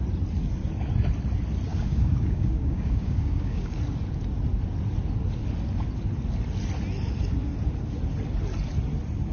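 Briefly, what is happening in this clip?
Motorboat under way, its engine a steady low rumble, with wind buffeting the microphone.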